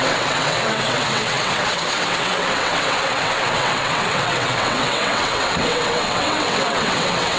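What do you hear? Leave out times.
O scale model trains running on the layout, under a steady background of indistinct crowd chatter.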